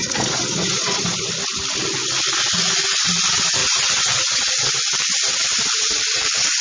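Sliced long beans sizzling in hot oil in a wok, a steady frying hiss that grows louder about two seconds in.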